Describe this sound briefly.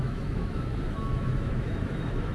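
Steady low rumble of a parked airliner's cabin air system, with faint indistinct voices.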